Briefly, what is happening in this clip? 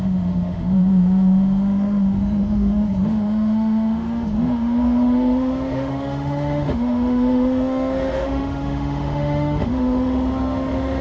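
Honda S2000 race car's 2.0-litre four-cylinder engine heard from inside the car under hard acceleration.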